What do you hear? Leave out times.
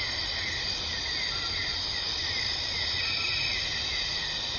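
Outdoor ambience of insects chirping in a fast, even rhythm over a steady hiss and a low rumble.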